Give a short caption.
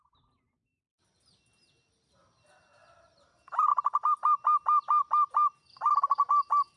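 Zebra dove (perkutut) cooing in short clusters of quick staccato notes.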